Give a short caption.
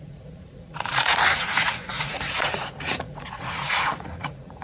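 A picture book's paper page being handled and turned.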